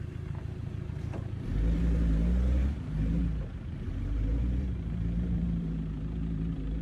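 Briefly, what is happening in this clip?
Off-road race truck's diesel engine revving hard under load in deep mud.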